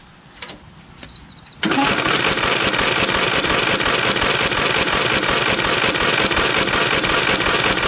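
Flathead lawn tractor engine being cranked over by its electric starter, with the spark plug out and a compression tester in the plug hole. It starts abruptly about one and a half seconds in and runs steadily for nearly eight seconds before cutting off. The test shows only about 60 on the gauge, a reading the owner distrusts because of the automatic compression release.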